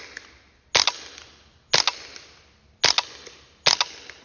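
Five semi-automatic shots from a suppressed Tippmann M4 Micro Elite .22 LR pistol firing standard-velocity ammunition, spaced about a second apart, each followed by a short echo.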